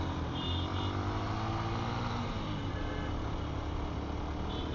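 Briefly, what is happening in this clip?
Lifan KPR motorcycle engine running steadily.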